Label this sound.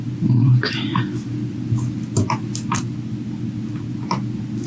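computer mouse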